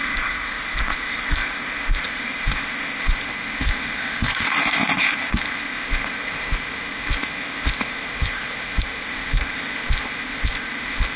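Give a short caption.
Heavy-haul multi-axle trailer rolling along the road, heard from its rear steering position: a steady running hum.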